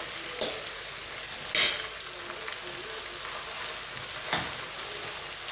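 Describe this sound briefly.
Green broad beans and barley grits sizzling in olive oil in a frying pan as they are tipped in and stirred.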